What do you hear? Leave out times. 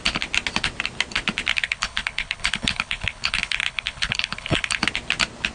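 Continuous fast typing on a stock, unmodified Monsgeek M1W mechanical keyboard fitted with Akko Piano V3 Pro switches and PBT OEM-profile keycaps.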